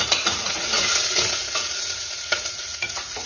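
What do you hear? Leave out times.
Raw chicken pieces sizzling as they are dropped into a hot steel pot.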